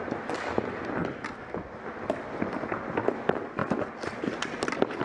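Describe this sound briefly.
Ball hockey play.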